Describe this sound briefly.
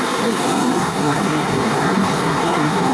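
ScotRail Class 170 Turbostar diesel multiple unit running.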